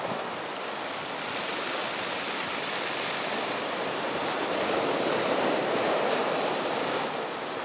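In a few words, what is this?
ocean waves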